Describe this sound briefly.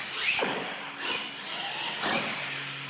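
Electric radio-controlled monster trucks driving hard: motors whining up and down in pitch as they throttle, with repeated thuds and clatters as the trucks land jumps and bang into ramps and the concrete floor.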